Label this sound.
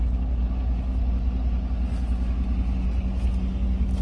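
truck engine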